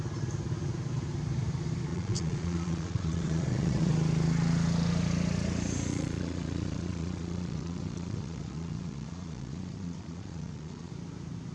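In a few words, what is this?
vehicle engine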